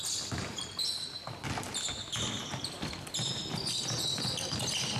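Basketball game play: the ball bouncing on the court, with many short high-pitched sneaker squeaks on the floor.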